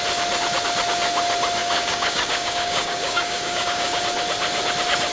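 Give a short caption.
Kärcher wet-and-dry vacuum cleaner running with a steady whine and hiss of suction as its nozzle is drawn over a car seat's fabric upholstery.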